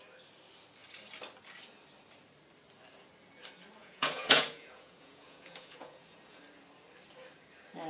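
Scissors cutting ribbon: a few faint snips, then two loud sharp snips about a quarter second apart around four seconds in.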